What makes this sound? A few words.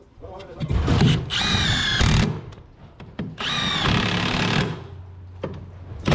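power drill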